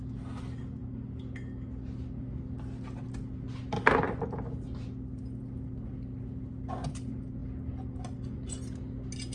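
Metal kitchen utensils (a chef's knife, a fork and a spatula) clinking and knocking against a baking dish and a wooden cutting board as a chunk of cooked roast beef is lifted out and cut, with one louder clatter about three and a half seconds in. A steady low hum runs underneath.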